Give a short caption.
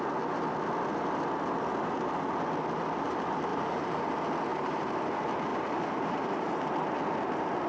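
Jet airliner cabin noise at cruise: a loud, steady rush of engine and airflow noise heard from a window seat by the wing, with a faint steady hum running through it.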